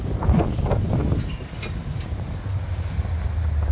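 Wind buffeting the microphone, a steady low rumble, with a brief louder burst of noise about half a second in.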